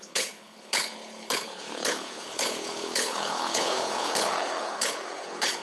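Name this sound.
khukuri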